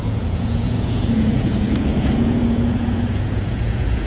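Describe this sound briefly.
Highway traffic passing close by, with engine and tyre noise as a steady rumble.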